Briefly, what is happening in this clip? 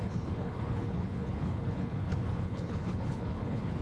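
Cabin noise inside an Airbus A319 on final approach: steady engine and airflow noise with a strong low rumble and a faint tone that comes and goes.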